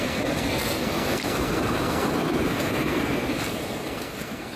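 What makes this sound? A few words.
ocean surf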